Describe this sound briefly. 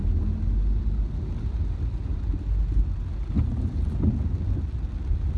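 Steady low rumble of a car driving on a wet road, engine and tyre noise heard from inside the cabin.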